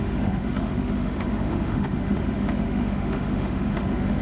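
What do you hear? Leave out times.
Steady low rumble of an idling vehicle engine, with a faint high tone wavering slowly up and down above it.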